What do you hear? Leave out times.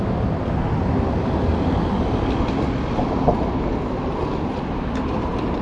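City street traffic: a steady low rumble of passing vehicles.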